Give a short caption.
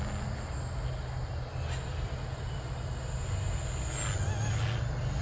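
Radio-controlled aerobatic airplane's motor and propeller droning overhead, the pitch shifting up and down as it maneuvers.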